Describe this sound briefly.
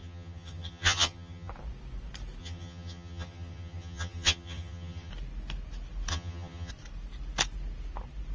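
Light clicks and taps of small plastic and metal parts being handled as a clamp meter is taken apart. Three sharper clicks stand out.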